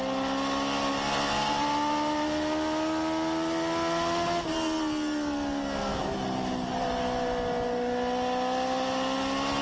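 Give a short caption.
A race car's engine at racing speed, heard from inside the cockpit: its pitch climbs steadily along each straight.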